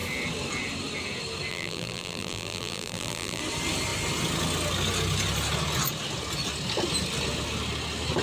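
JCB 3DX backhoe loader's diesel engine running steadily, growing a little louder about halfway through as the loaded front bucket is raised to the trailer. A few short knocks come in the last few seconds as the bucket tips its soil and stones.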